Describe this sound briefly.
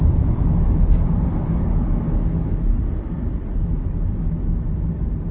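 Road noise heard inside a VW Golf 7's cabin while driving at speed.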